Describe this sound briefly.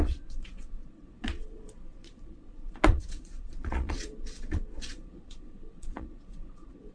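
Gloved hands squeezing and mixing shredded king crab meat and tomalley inside the crab's shell: a string of irregular wet squishes and small clicks, close up.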